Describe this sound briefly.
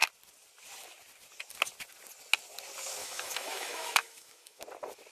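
Gloved hands breaking up a clump of soil and roots to pick out oca tubers: rustling and crumbling, with scattered sharp clicks.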